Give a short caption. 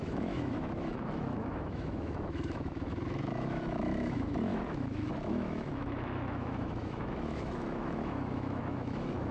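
Yamaha WR450F single-cylinder four-stroke dirt bike engine being ridden hard on a trail. Its pitch rises and falls over and over as the throttle is opened and shut.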